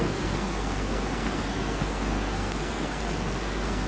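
Steady hiss of room noise with a low hum underneath, even and unchanging through the pause in speech.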